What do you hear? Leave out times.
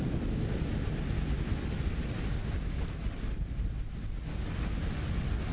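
Strong thunderstorm wind and rain, the gusts buffeting the microphone in a loud, steady rush heavy in the low end.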